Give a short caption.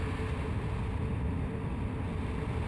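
Freefall wind rushing over a GoPro's microphone: a loud, steady, deep buffeting.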